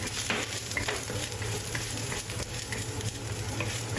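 Minced ginger sizzling in hot oil in a wok, with a wooden spatula scraping and tapping against the pan as it is stirred.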